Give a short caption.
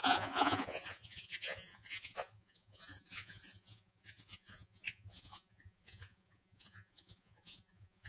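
Close-up chewing of Pringles potato crisps.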